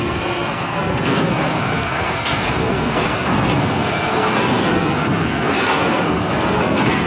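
Heavy truck's diesel engine running under load as the low-bed trailer rolls over a steel ferry loading ramp, with a few short clanks.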